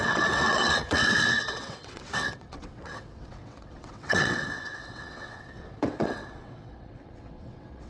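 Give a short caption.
Cardboard beer cases being slid across a stack of other cases and set down on a pallet. Repeated bursts of cardboard scraping on cardboard, with a thunk as each case lands.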